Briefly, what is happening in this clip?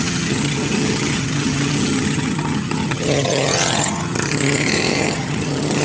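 Motorcycle engine running while riding, under steady wind and road noise, its pitch rising and falling a few times.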